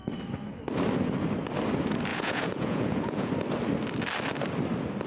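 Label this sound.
fireworks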